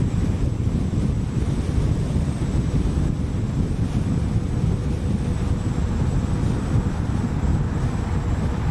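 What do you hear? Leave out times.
Steady low rumble of a car driving at highway speed: tyre and road noise mixed with wind buffeting.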